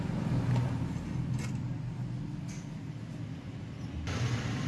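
Steady low rumble of background noise with a few faint clicks; about four seconds in, a hiss starts and continues.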